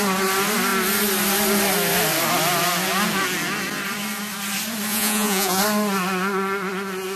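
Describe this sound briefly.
Two-stroke motocross bike engine running at high revs, its pitch wavering up and down.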